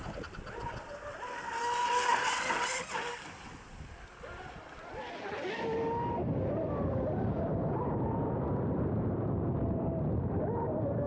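Electric radio-controlled F1 racing boat running at speed: the wavering whine of its brushless motor and propeller over rushing water and spray, loudest about one and a half to two and a half seconds in. About five and a half seconds in it is heard from on board the hull, a duller, steadier whine with water noise.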